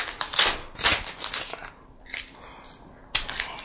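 White paper wrapping crumpled and torn by hand as a knife is unwrapped, irregular crinkling and rustling with a few sharper crackles.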